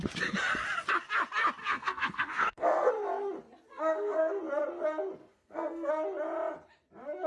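A large husky-type dog howling and yowling in a run of drawn-out, wavering phrases while it is being washed in a grooming tub. The phrases start about two and a half seconds in. Before them comes a stretch of rapid crackly noise.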